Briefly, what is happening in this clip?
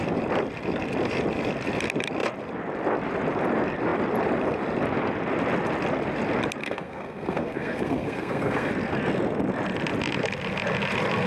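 Cyclocross bike being ridden over rough ground: a steady rumble of tyres and rattle of frame and drivetrain, broken by scattered sharp knocks.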